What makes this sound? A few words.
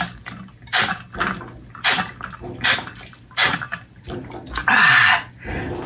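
drinking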